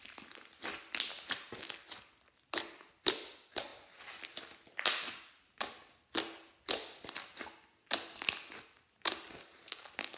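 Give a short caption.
Thick metallic slime being pressed and squished by hand.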